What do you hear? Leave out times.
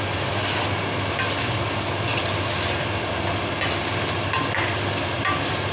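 Chicken frying in a stainless steel pot: a steady sizzle over a low hum, with scattered sharp clinks and knocks of utensils and ingredients against the pot.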